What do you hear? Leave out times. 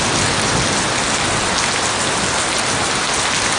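Steady rain falling on a surface, an even dense patter.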